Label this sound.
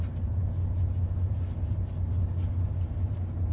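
truck engine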